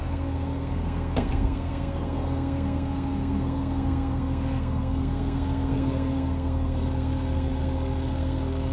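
Kubota mini excavator's diesel engine running steadily, with a steady hum over the low rumble. A sharp clank about a second in, with a smaller one just after.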